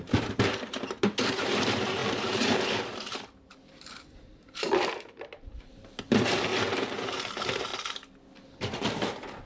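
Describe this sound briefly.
Blender crushing ice in several pulses, a rattling crunch.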